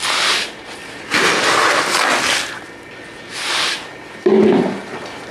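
Sand being poured from a plastic scoop into an elephant-foot hide, hissing in three short pours, followed about four and a half seconds in by a single sharp knock.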